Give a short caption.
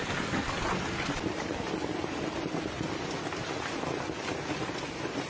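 Hailstorm: hailstones pelting down hard and steadily on the ground and garden objects, a dense, continuous clatter.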